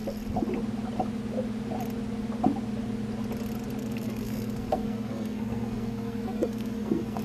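Boat motor running steadily at trolling speed, a constant hum with a low drone. Scattered small clicks and squeaks sound over it.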